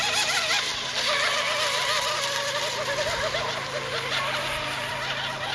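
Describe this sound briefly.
The motors of several radio-controlled racing hydroplanes whining at speed, their pitch wavering up and down as the boats race and turn around the course.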